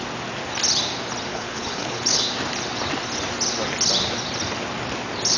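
Horses trotting on the soft footing of an indoor riding arena, with a short swishing hiss coming about every one and a half seconds.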